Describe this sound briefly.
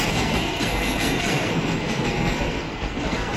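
A passing train's wheels clacking over the rail joints as it moves away, the sound fading steadily.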